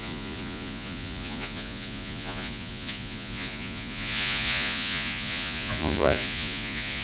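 Bacon strips with sliced bell peppers and onions sizzling in a cast iron skillet. The sizzle swells and grows louder about three and a half seconds in, as the food is stirred with a spatula.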